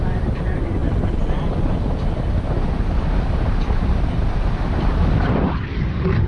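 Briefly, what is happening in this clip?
Steady rush of airflow buffeting the microphone in flight under a paraglider.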